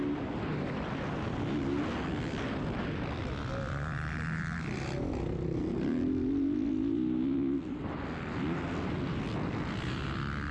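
Motocross bike engine at race pace, revving up and down through the gears, with wind rushing over the microphone. The revs drop off briefly about seven and a half seconds in.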